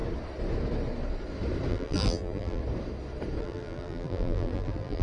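Yamaha FZS V3 motorcycle cruising at highway speed: its 149 cc single-cylinder engine runs under a steady rush of wind on the microphone and road noise. A short, sharp burst of noise comes about two seconds in.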